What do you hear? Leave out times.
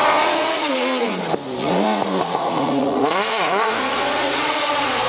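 Formula Outeda MK-IV single-seater racing car's engine revving hard through the gears, its pitch climbing with each gear and dropping sharply on lift-off and downshifts for the bends. The engine is heard over several passes, with a few abrupt breaks where the sound is cut.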